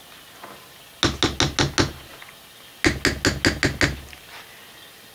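A spatula rapped against the rim of a crock pot in two quick runs of five sharp knocks, shaking thick soap batter off the spatula.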